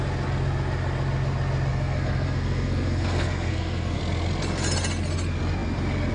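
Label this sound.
tractor engine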